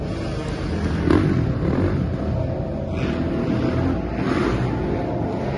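Motocross dirt bike engine running on the track, the throttle opening and closing so the engine note rises and falls several times.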